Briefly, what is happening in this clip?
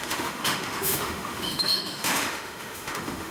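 Green glass beer bottles clinking and cartons knocking on a stainless-steel counter as they are sorted and counted by hand, in irregular sharp clinks and knocks.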